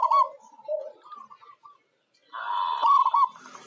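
Zebra dove (perkutut) cooing: a phrase of quick, rolling coo notes at the start, fainter notes after it, then a second, louder phrase about two and a half seconds in. This is the local perkutut call used as a lure for other doves.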